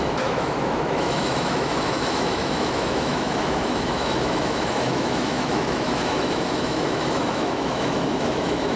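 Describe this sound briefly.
R46 New York City subway train pulling into an underground station and running past with a steady, loud rumble of wheels on rail.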